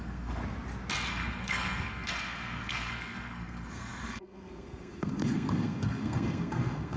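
Hockey skates on ice: a run of sharp scraping strokes of the blades, about one every half second through the middle, then low uneven thuds and knocks after a brief cut-out.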